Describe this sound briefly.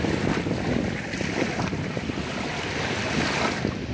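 Small, gentle Black Sea waves lapping and washing over a sandy shore in shallow water.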